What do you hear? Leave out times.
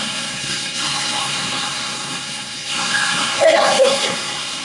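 A person coughing, gagging and heaving in sudden loud fits several times, the body's reaction to choking on a dry mouthful of cinnamon. A steady rushing noise runs underneath.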